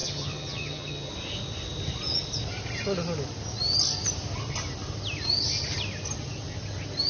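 Outdoor ambience: a steady high-pitched insect drone, with a bird repeating a short falling call about every two seconds from the middle on.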